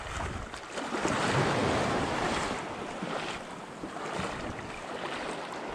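Small sea waves washing over a rocky, pebbly shoreline in a steady rush, swelling briefly about a second in.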